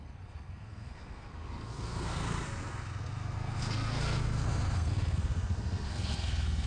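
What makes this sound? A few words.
motorcycle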